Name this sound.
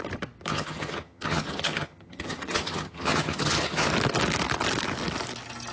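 plastic bag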